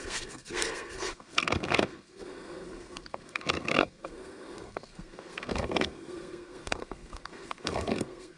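Plastic nut of a poly pipe compression fitting being tightened by hand and with a fitting wrench: a string of short scraping, creaking strokes, each a second or two apart.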